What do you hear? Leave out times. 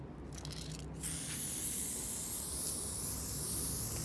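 Aerosol spray-paint can hissing in bursts as paint lines go onto a wall.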